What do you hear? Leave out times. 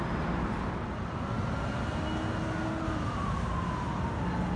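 An emergency vehicle's siren wailing.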